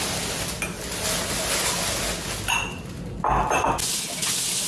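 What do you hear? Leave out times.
Empty glass jars clinking against one another and being set down on a stainless-steel counter, in three quick clusters of clinks with a short glassy ring.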